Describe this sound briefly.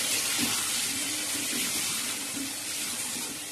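Potato pieces tipped into hot oil with cumin seeds in a wok.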